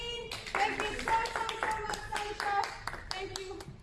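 A small group clapping quickly, about six claps a second for around three seconds, with a voice holding a long note over the claps.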